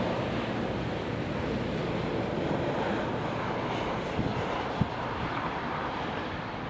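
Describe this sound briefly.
Strong gusty wind rushing and buffeting the microphone in a steady roar of noise, with one brief sharp knock late on.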